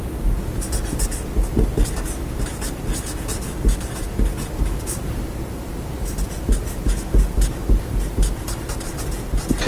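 Felt-tip marker writing on paper: faint, short scratchy strokes in runs, with pauses between the words.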